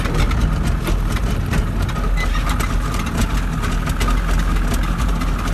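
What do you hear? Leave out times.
Twin outboard motors on a small speed boat idling steadily, a low running hum.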